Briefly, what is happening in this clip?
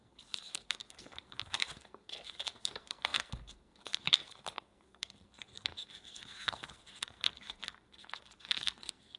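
Paper wrapper of a block of butter crinkling and rustling in irregular bursts as it is unfolded and peeled open by hand.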